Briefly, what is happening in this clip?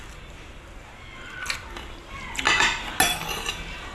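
Metal spoon and fork clinking and scraping against a plate of rice.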